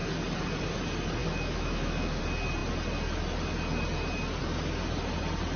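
Steady machine noise of a running spiral-reinforced vacuum-cleaner hose production line, an even rushing noise over a low hum.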